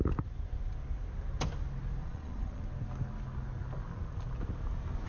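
Rear cargo doors of a Ford Transit van being opened, with a sharp latch click about one and a half seconds in, over a steady low rumble.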